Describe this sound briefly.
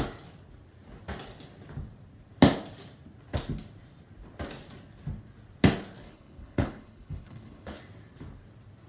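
Punches and kicks smacking a hanging heavy punching bag.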